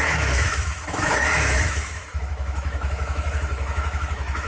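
Honda CRF250L's 250 cc single-cylinder four-stroke engine revved twice in quick succession, then settling back to a steady idle about two seconds in.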